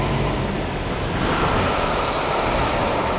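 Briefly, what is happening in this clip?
Elevated subway train passing over a steel elevated track.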